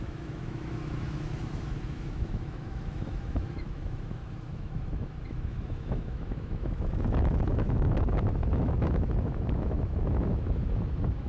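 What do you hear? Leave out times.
Wind buffeting the microphone on a moving motorbike, over the rumble of its engine and the surrounding street traffic.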